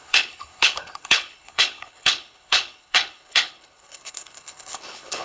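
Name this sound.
hammer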